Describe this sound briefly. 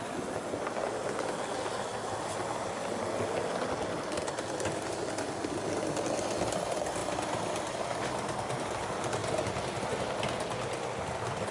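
HO scale model train running along the track.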